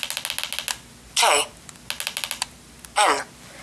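Blaze EZ player responding to repeated presses of its arrow key: two quick runs of fine, evenly spaced ticks, one near the start and one around the middle. Each run is followed by a short falling spoken syllable.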